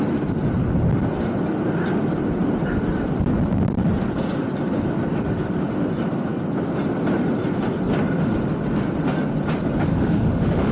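Narrow-gauge steam train running along the track: a steady running noise of the wheels and cars on the rails, with no clear exhaust beat.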